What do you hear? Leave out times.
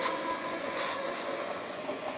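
NSB Class 72 electric multiple unit passing close by: steel wheels running on the rails.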